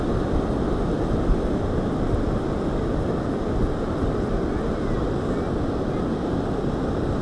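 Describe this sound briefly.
Wind rumbling and buffeting on the microphone, with the steady wash of sea surf behind it.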